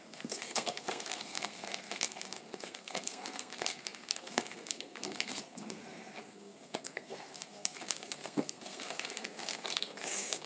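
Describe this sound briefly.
Plastic courier mailer bag crinkling and rustling in irregular crackles as it is handled and torn open and its contents are pulled out.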